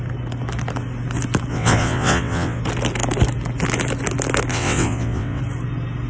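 Clear plastic packaging bag crinkling as it is handled and a small remote control is pulled out of it: irregular crackles, loudest about one and a half seconds in.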